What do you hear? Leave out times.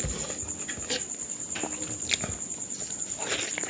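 Close-up eating sounds: chewing and lip smacking with scattered wet clicks, and fingers squishing and scooping curry-soaked cauliflower rice on a wooden board.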